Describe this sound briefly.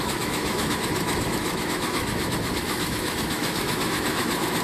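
Kaman HH-43 Huskie helicopter running on the ground, its two intermeshing rotors turning at a steady speed: an even, rapid rotor chop over a steady engine whine.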